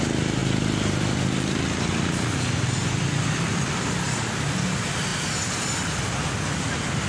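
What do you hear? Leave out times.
Street traffic.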